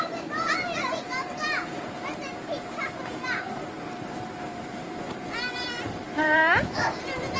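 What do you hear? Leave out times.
Young children playing and shrieking with high, excited cries and calls.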